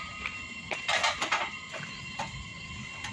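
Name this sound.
metal pipes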